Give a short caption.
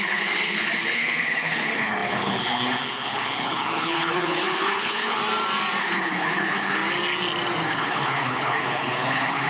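Several racing go-kart engines revving up and down as the karts lap the track, their pitches rising and falling and overlapping.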